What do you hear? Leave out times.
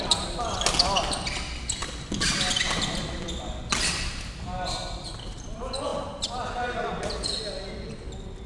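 Badminton rallies in an echoing sports hall: rackets strike the shuttlecock in repeated sharp cracks at irregular intervals, among players' footfalls on the wooden court floor.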